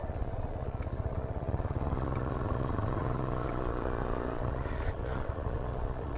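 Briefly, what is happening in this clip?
Motorcycle engine running steadily under way, with road and wind noise.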